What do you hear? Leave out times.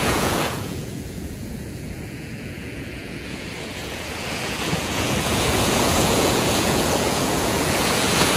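Atlantic Ocean waves breaking and washing up the beach, the sound rising and falling as several waves come in.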